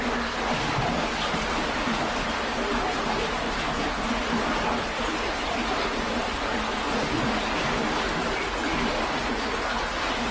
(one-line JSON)
{"title": "Panke, Schönerlinder Weg, Karow, Berlin - Panke river sound a bridge", "date": "2019-02-02 14:50:00", "description": "Berlin Karow, Panke river, water flow at/under bridge\n(Sony PCM D50, DPA4060)", "latitude": "52.62", "longitude": "13.47", "altitude": "51", "timezone": "Europe/Berlin"}